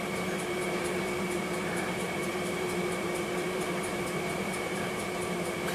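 Steady mechanical background hum, with one low and one higher tone held constant and a faint rapid ticking high up; nothing starts or stops.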